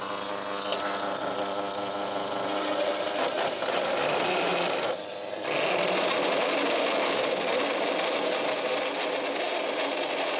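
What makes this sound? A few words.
electric saw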